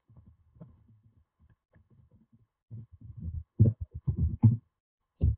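Computer keyboard being typed on, heard as a quick, irregular run of soft, low key thuds that starts about two and a half seconds in after a nearly silent stretch.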